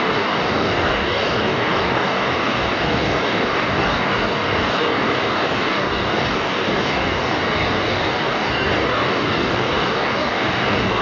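Mountain river rushing: a steady, unbroken noise of flowing water with no distinct events.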